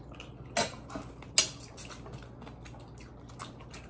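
A few short, sharp clinks of a fork against a ceramic dinner plate during a meal, the loudest about one and a half seconds in, with smaller taps between.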